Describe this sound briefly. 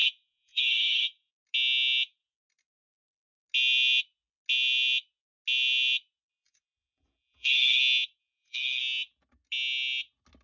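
Simplex TrueAlert fire alarm horn strobe sounding after the pull station is pulled, its horn giving the temporal-3 evacuation pattern.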